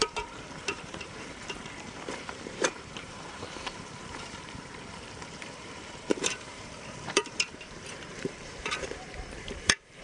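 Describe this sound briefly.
Metal spoon stirring pigeon pieces in a metal cooking pot, with scattered clinks and scrapes against the pot over a steady sizzle of the meat cooking in its own juices.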